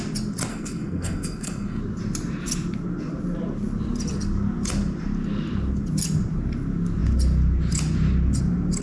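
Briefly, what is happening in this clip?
Grooming scissors snipping the hair around a dog's face in quick, irregular clips.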